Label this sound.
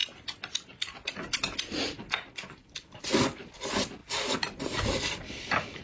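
slurping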